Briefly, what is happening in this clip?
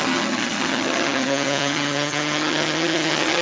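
BMW G80 M3's twin-turbo 3.0-litre S58 inline-six at full throttle on a chassis dyno, its note rising steadily in pitch through a gear, with a faint high whine climbing alongside. This is a baseline pull on the stock tune, and the pull ends near the close.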